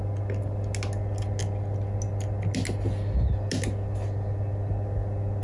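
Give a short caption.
Scattered small plastic clicks and taps as an iPhone display's flex cable is pressed onto a screen tester's connector and the display is set down, ending with a sharp double click as a tester button is pressed. A steady low hum runs underneath.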